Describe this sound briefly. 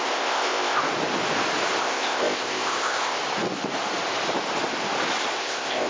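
Storm-force wind of Typhoon Jebi (Typhoon No. 21, 2018) blowing hard in gusts and buffeting the microphone.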